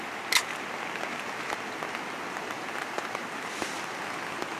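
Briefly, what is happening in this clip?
Rain falling steadily on the tent fly, heard from inside as a dense, crackling patter.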